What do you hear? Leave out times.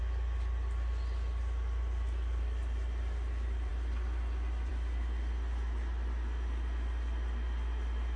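Steady low hum that keeps an even level throughout.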